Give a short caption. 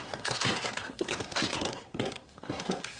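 Hands rummaging through a floor safe: papers rustling and crinkling, with many small knocks and clicks as objects are shifted and pulled out.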